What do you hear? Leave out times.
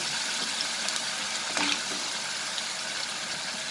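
Potato cubes frying in hot oil in a nonstick pan: a steady sizzle, with a few clicks as more cubes go in.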